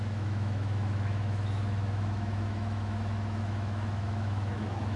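Large electric floor fans running: a steady low hum that does not change.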